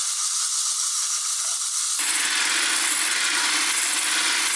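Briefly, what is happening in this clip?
Silvercrest SSMS 600 W hand blender running with its wire whisk attachment, beating egg whites into stiff foam in a stainless steel bowl: a steady motor whir with a hiss.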